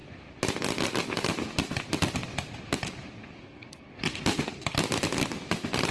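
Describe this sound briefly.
Fireworks display in its closing barrage: aerial shells and ground fountains going off in rapid, nearly continuous bangs and crackling.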